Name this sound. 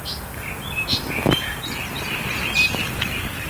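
birds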